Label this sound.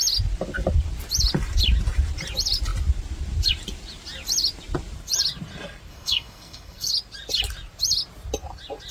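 bird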